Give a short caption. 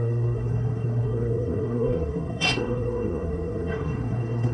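1998 Dover hydraulic elevator climbing: a steady low hum from the pump unit.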